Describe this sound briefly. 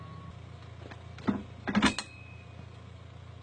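Car engine running as a steady low hum.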